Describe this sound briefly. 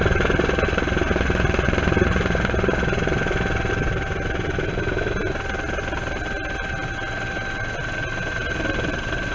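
Helicopter cabin noise with the side door open: the engine and rotor run steadily with a high, even whine.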